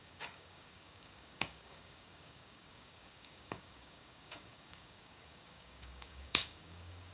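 Plastic K'nex connectors and rods clicking as they are snapped together by hand: about eight short, scattered clicks over a quiet background, the sharpest one near the end.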